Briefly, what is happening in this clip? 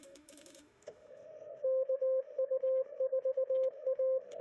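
Morse code on a 10-metre amateur radio transceiver.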